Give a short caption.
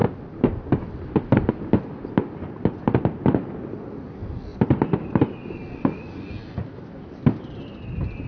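Aerial fireworks going off: an irregular string of sharp bangs from bursting shells.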